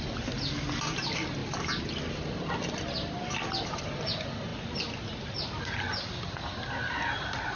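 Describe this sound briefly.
Water splashing and sloshing in a steel bowl as mangoes, tomatoes and chilies are washed by hand, in many short irregular splashes, with chickens clucking.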